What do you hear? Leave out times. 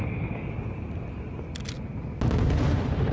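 Aerial fireworks shells.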